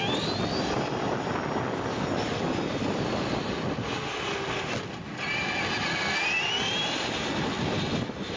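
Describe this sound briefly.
A radio-controlled car's motor, heard up close from on board, whining up and down in pitch as it speeds up and slows, over the rumble of its tyres on asphalt.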